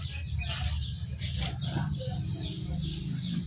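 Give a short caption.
Brown-chested jungle flycatcher singing.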